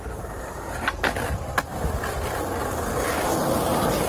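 Skateboard wheels rolling steadily over concrete pavement, heard close to the ground, with two sharp clicks a little past a second in and just before two seconds.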